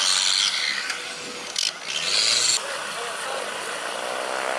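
Off-road race vehicle engine revving hard under load in two bursts, with a sharp knock between them; after about three seconds, people's voices take over.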